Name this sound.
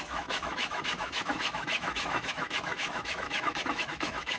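hand plane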